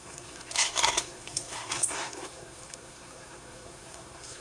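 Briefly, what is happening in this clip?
Kitchen knife cutting cooked tendons into pieces on a plastic cutting board: irregular sharp knocks of the blade against the board, mixed with short scraping swishes.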